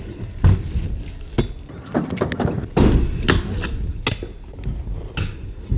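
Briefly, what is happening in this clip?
Freestyle scooter rolling over concrete with a low rumble, broken by several sharp clacks and thuds as its deck and wheels land and strike the ramps.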